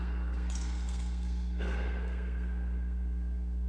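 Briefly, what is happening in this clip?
A steady low hum.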